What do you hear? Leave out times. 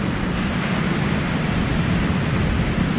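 Steady rush of small surf breaking and washing up a sandy beach, with wind on the microphone adding a low rumble.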